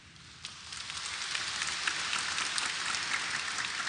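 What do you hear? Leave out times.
A large congregation applauding.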